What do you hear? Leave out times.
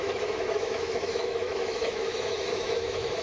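Workshop machine running steadily: an unchanging hum with hiss over it.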